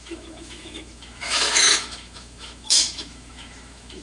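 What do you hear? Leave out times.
Small steel parts being handled at a drill press that is not running.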